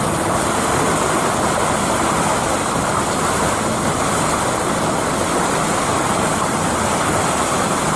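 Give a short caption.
Steady rushing background noise with no distinct sounds standing out.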